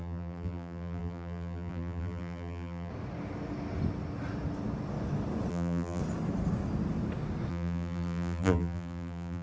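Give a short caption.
Road traffic going by.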